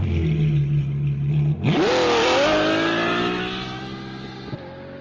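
Supercar launched from a standstill with a burnout: the engine is held at raised revs, stepping up about half a second in, then just before two seconds it revs up sharply with the tyres spinning under a loud hiss. The engine pitch keeps climbing as the car pulls away and fades.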